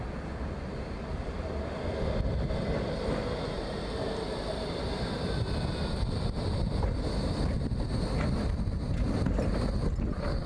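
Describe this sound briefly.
Electric light-rail tram approaching and running close past on its track, with wheel-on-rail rumble and the whine of its traction motors.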